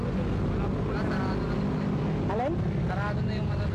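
A motorcycle engine idling steadily with a loud, even low rumble, with people talking over it.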